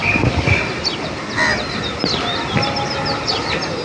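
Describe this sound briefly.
Small birds chirping in many quick, short, high notes, with a few sharp taps in between.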